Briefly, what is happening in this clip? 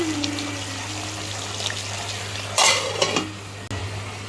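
Beef and onion curry cooking in an aluminium pot, over a steady low hum, with four sharp metal clanks against the pot.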